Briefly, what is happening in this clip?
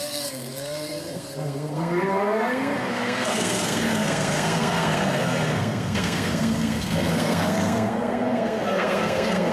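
Racing car engines revving hard up and down with quick gear changes as the cars are thrown through a cone slalom, one car after another.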